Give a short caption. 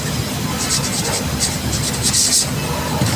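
Pen scratching across paper while writing a word, in two spells of quick strokes.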